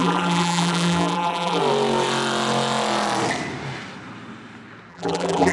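Camaro SS V8 engine revving hard as the car accelerates: the pitch climbs in the first second, holds, then drops and fades away after about three and a half seconds as it drives off.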